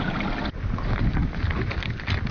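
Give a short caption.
Wind and water noise on the open deck of a small fishing boat, with scattered knocks and handling sounds.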